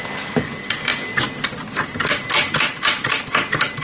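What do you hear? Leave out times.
Small metal nuts being put back on and spun by hand along the long bolts of a propeller hub.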